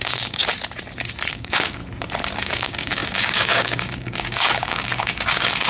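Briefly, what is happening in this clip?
Foil wrapper of a baseball card pack crinkling and tearing as it is pulled open by hand.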